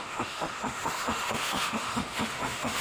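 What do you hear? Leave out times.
Steam train running at speed, with a fast, regular beat of wheels and rail.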